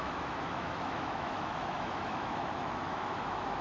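Steady street traffic noise, a continuous haze of car engines and tyres with no single vehicle standing out.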